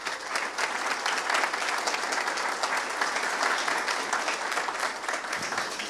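Audience applauding, building up over about a second, holding steady, and fading out near the end.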